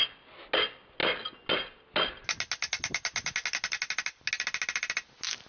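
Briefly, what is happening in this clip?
Hammer blows on a small steel tab, bending it over the corner of square steel tubing clamped to the bench.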